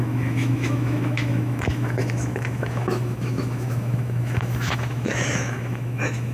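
Small clicks and rustles of handling a phone and a felt-tip marker, three sharper clicks among them, over a steady low hum.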